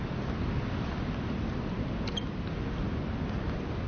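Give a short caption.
Steady wind noise on the microphone over the wash of ocean surf.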